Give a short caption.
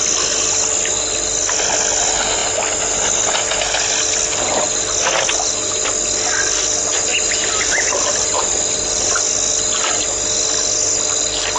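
Waterhole ambience picked up by a webcam microphone.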